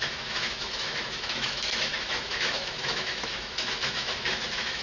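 Rain pouring down, a steady hiss with many irregular sharp taps of drops striking hard surfaces close by.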